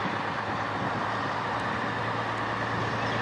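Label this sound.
truck engine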